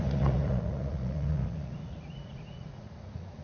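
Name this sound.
vehicle engine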